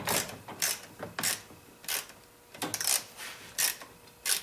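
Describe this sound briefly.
Hand bit screwdriver with a Torx bit driving a screw into the chainsaw's plastic starter recoil housing.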